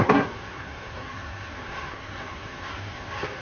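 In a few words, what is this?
wooden spoon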